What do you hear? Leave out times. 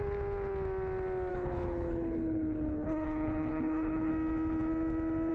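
Honda CBR600RR inline-four engine heard onboard at racing speed, with wind rush on the microphone.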